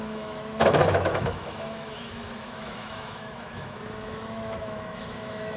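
Caterpillar 323 excavator's diesel engine and hydraulics running with a steady whine that shifts slightly in pitch as the arm moves. About half a second in, a loud rattling clatter, lasting under a second, as the bucket dumps its load of soil and stones.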